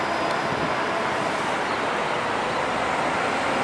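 Toronto Flexity Outlook low-floor streetcar pulling slowly out of a tunnel on steel rails: a steady running sound with a faint high whine, mixed with city traffic noise.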